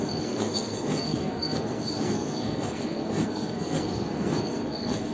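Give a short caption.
Fine-tip pen scratching across paper in many quick short strokes, sketching the fine lines of a palm leaf.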